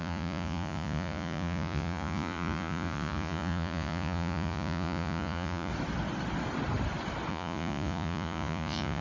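Carrier rooftop package air-conditioning unit running, its compressor and condenser fan making a steady, even hum.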